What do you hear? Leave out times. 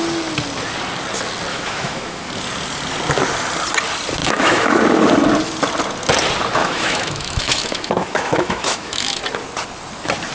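BMX bike riding a concrete skatepark bowl: tyres rolling and carving on the concrete.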